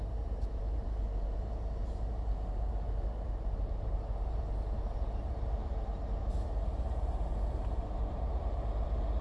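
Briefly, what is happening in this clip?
Class 43 diesel power car of an HST (InterCity 125) running as the train moves past the platform.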